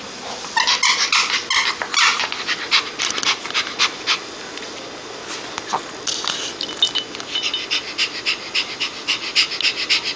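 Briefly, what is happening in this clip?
Pomeranian dog at play, with bursts of short, sharp, high squeaky sounds in several groups.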